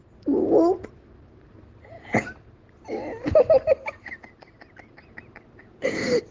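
A person laughing helplessly: gasping, wheezy breaths and a quick run of squeaky laugh pulses a little past the middle, then a sharp rushing breath near the end.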